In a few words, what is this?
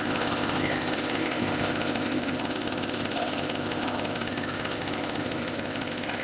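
machine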